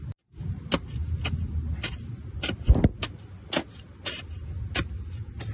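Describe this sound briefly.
Snow shovel working a snowy driveway.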